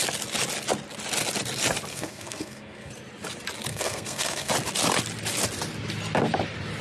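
Clear plastic wrap crinkling and crackling in irregular bursts as it is pulled off a metal DVR box, with a few sharper crackles, the loudest about six seconds in.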